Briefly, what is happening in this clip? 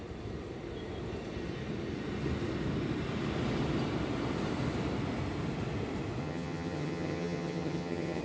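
Indian Railways passenger coaches rolling past at speed, a steady noise of wheels running on the rails.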